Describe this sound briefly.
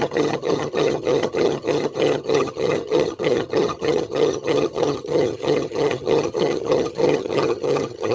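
Homemade pump drill with a wooden flywheel, its bit grinding into a hard steel planer blade. A fast, rhythmic rasping scrape rises with each pump stroke of the crossbar.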